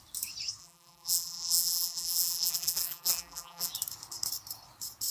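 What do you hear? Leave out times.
Dry weeds and plant stalks rustling and crackling as they are pulled up by hand from a garden bed.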